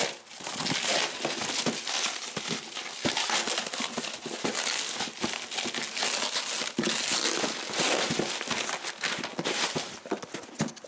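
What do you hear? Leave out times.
Parcel handling: a few separate knocks and rustles.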